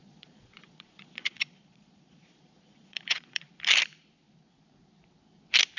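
Gear being handled at a chest-mounted binocular pack: a run of small clicks, a short scratchy rasp, then two sharp snaps in quick succession near the end, the loudest sounds here.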